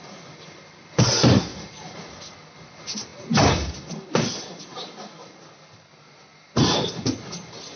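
Hard, grunting exhalations of a boxer working a heavy bag, with the thuds of punches landing, in a handful of short, sharp bursts with pauses between.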